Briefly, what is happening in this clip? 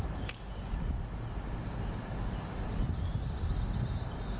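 Steady low rumble of wind on the microphone.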